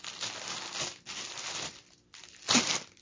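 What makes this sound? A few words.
plastic bag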